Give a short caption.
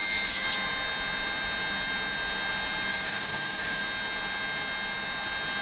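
Electric hot air blower running steadily with a high motor whine, heating an iPod Nano's frame to soften the screen adhesive.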